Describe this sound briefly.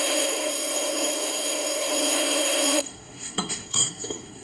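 An electric belt grinder runs with a small metal plate held against the belt, a steady motor sound with a hiss of grinding.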